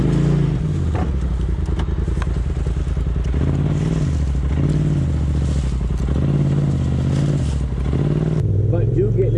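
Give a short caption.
A side-by-side UTV engine.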